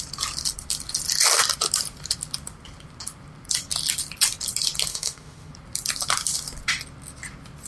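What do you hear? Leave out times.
Trading card pack wrappers being torn open and crinkled, with cards rustling and sliding against each other in uneven bursts.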